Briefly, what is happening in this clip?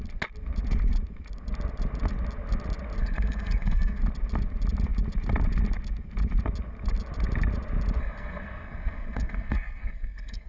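Mountain bike descending a rocky dirt trail at speed: wind buffeting the microphone, tyres crunching and scraping over dirt and rock, and the bike rattling, with sharp knocks from hits over rocks.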